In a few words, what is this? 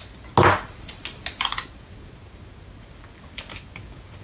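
sticky tape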